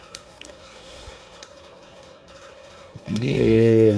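Foil and wax baseball card packs handled in gloved hands: a few faint, sharp clicks and light rustling of the wrappers as the packs are shuffled. A man's voice starts near the end.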